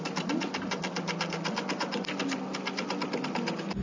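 Chef's knife chopping fresh parsley on a wooden cutting board in rapid, even strokes, about nine or ten a second.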